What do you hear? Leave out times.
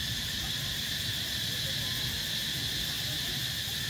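A steady drone of forest insects: a continuous high buzz that holds the same pitch throughout, over a low rumble.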